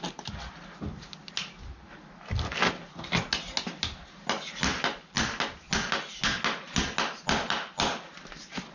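Farrier's hammer tapping horseshoe nails into a steel shoe held in the hand: a run of sharp metallic taps, about three a second, loudest through the middle, with a few lighter taps before and after.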